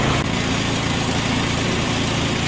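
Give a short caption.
Small gasoline engine of a Woodland Mills HM122 portable bandsaw mill running steadily after starting.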